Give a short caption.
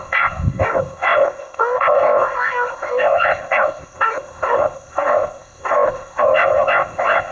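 A pack of beagles baying in rapid, overlapping barks while running a rabbit's trail.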